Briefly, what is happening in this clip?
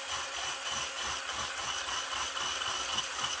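Corded electric whisk beating an egg mixture in a ceramic bowl: a steady high motor whine with a fast rhythmic rattle of the whisk in the bowl.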